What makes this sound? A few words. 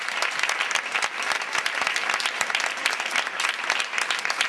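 audience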